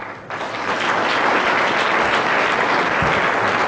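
Audience applauding, swelling about half a second in and then holding steady.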